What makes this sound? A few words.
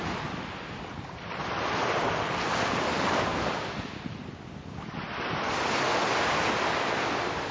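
sea waves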